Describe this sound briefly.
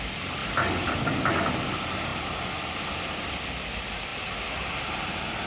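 Truck engines running as loaded trucks drive off a river ferry onto the landing ramp.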